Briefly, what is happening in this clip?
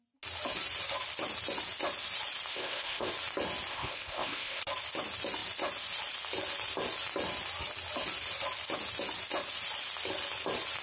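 Sliced shallots and garlic sizzling in hot oil in a nonstick wok, with the spatula scraping and knocking against the pan as they are stirred.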